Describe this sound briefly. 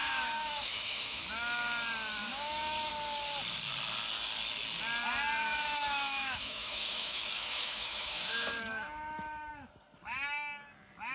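A sheep bleating over and over, while an electric sheep-shearing handpiece runs with a steady high hiss.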